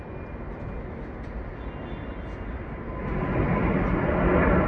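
Twin-engine jet airliner climbing out after take-off: a steady jet roar that grows much louder about three seconds in.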